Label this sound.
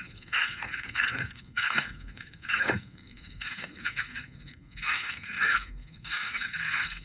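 servo motor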